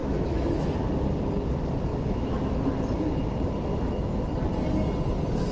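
Hong Kong Light Rail Phase 5 two-car light rail train pulling into a station platform: a steady rumble of the train running on the rails.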